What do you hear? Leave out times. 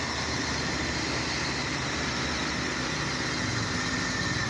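Heavy diesel engines of the dump truck and the excavator running steadily at a work site.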